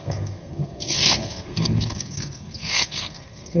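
Knife scraping the peel off raw green bananas in a few rough strokes, with a light clink of bangles on the working wrist.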